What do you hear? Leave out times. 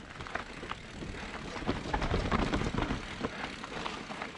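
Electric mountain bike ridden fast down a dirt trail: tyres rolling and crunching over dirt and roots, with frequent knocks and rattles from the bike over bumps.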